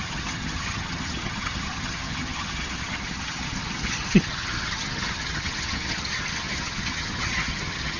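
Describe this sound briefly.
Small fountain jets splashing steadily on wet stone paving.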